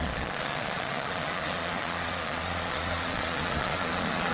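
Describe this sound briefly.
Class 156 diesel multiple unit pulling away from a station, its underfloor diesel engines working under power and growing slowly louder as the unit approaches and passes close by.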